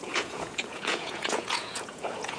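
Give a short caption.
Close-miked eating: steady chewing with many irregular short crunches and bites of food.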